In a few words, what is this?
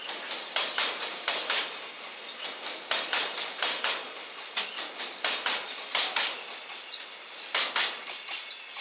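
freight train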